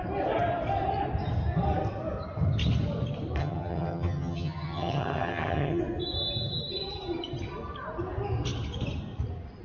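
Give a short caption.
Futsal ball being kicked and bouncing on a wooden sports-hall floor: repeated sharp thuds that echo in the large hall, with players calling out to each other throughout.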